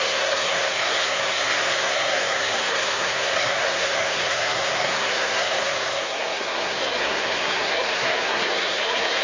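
O-gauge model freight train running on three-rail track: a steady rolling clatter of the cars' wheels on the rails, dipping slightly about six seconds in.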